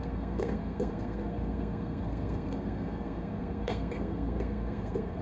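A few sharp clicks and taps of a utensil against a glass mayonnaise jar and bowl as mayonnaise is scooped out, the loudest about a second in and just before four seconds, over a faint steady hum.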